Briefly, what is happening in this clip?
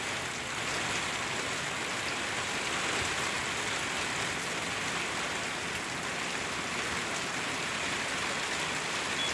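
Heavy rain pouring steadily, a dense, even hiss of drops on pavement and surfaces.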